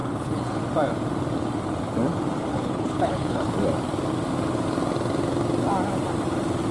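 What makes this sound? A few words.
boat engine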